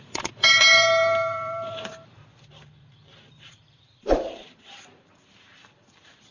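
A metal strip, most likely the long steel ruler, clangs against the wooden workbench and rings, fading over about a second and a half after two quick clicks. A single dull knock on the bench follows a little after four seconds in.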